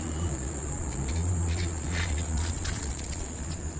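A steady, high-pitched insect chorus runs throughout, with a few soft clicks and scrapes of metal tongs on the wire grill mesh as the grilled fish is pulled open.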